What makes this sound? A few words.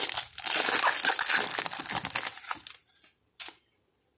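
card pack wrapper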